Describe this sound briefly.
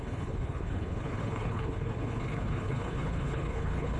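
Yezdi Scrambler's single-cylinder engine running steadily while riding, with road and wind noise on the camera microphone.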